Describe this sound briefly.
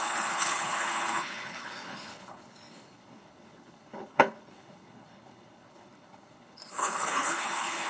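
Wood lathe spinning a small wooden blank while a hand-held turning tool cuts it round: a loud scraping rush of cutting over the motor's steady hum, broken by short pauses where the tool lifts off.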